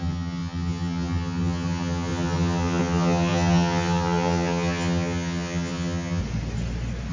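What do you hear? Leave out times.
A motor vehicle driving past.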